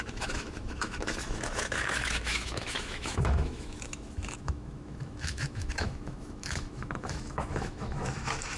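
Foil wrapper on a block of Velveeta crinkling and a knife cutting through the wrapped block on a wooden cutting board, with one loud knock about three seconds in and scattered clicks and rustles after.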